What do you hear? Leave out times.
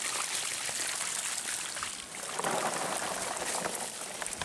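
Shallow water splashing and trickling with many small crackling ticks as a mass of small fish flap in a tarp-lined catch pen and are scooped out with a bamboo basket.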